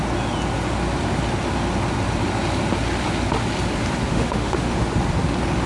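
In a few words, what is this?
ambient noise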